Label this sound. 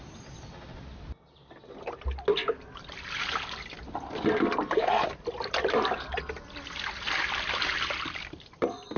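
water splashing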